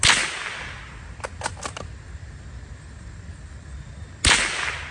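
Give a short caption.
.22 LR shots from a Remington Model 512 Sportsmaster bolt-action rifle.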